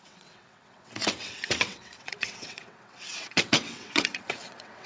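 A partly dismantled Stihl MS 170 chainsaw's plastic housing being picked up and turned over by hand: a quick series of knocks and clicks of plastic parts and a light rustle, starting about a second in.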